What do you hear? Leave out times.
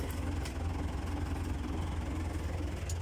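Tractor engine running steadily at idle, heard from inside the cab, with a few faint clicks.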